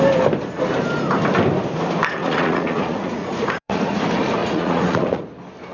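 Bowling alley din of balls rolling and pins clattering, with a sharp knock near the end as a bowling ball is released onto the lane; after that it goes quieter.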